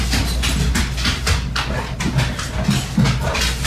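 A dog whimpering faintly among a series of light taps and clicks; she is fretting to be let outside.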